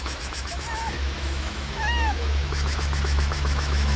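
Domestic cat meowing twice: two short meows about a second apart, the second a little louder.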